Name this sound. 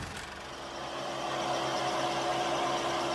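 small motor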